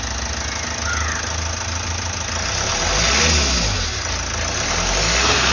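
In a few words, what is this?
car engine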